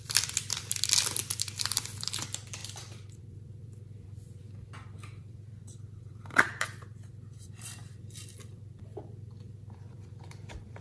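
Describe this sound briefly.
Hands handling small toy containers and their packaging.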